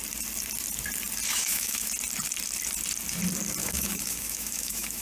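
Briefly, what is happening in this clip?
Halved boiled eggs sizzling in a little hot oil in a nonstick pan, a steady crackling hiss that flares up in spells as the pieces are turned over with a spatula.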